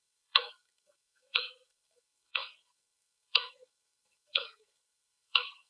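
Clock ticking steadily, one sharp tick each second, six ticks with silence between them.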